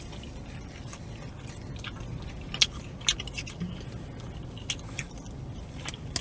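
Close-miked chewing of a mouthful of pan crust pizza, with scattered short wet mouth clicks and smacks over a low steady hum.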